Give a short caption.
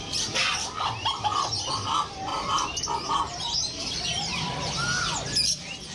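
Many caged songbirds of mixed kinds chirping and singing at once.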